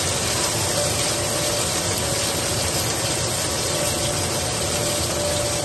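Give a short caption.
Ribeye steak sizzling in a hot pan, a steady hiss.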